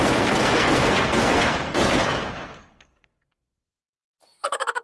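A rapid barrage of gunfire, many shots running together, that dies away about three seconds in. After a short silence, a fast chattering of short pitched pulses, about a dozen a second, starts near the end.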